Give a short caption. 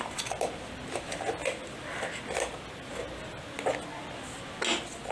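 Handling noise of a toy RC car's rubber tyre being fitted onto its plastic wheel hub: scattered plastic clicks and taps.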